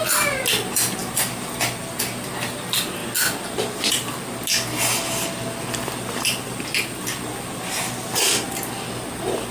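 Crisp panipuri shells being crunched and chewed close to the microphone: irregular sharp crackles a few times a second, the loudest a longer crunch about eight seconds in.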